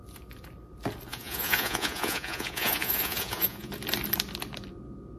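Thin clear plastic bag crinkling and rustling as a hand digs into it, starting about half a second in, lasting about four seconds, then stopping.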